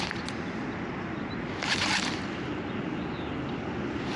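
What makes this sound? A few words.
fishing reel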